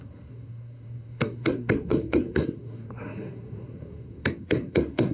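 A mallet striking a leather stamping tool in two quick runs of about six taps each, re-tooling the center of a carved flower to sharpen it up so that it stands out in the leather.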